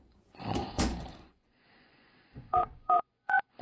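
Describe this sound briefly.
A telephone keypad being dialled.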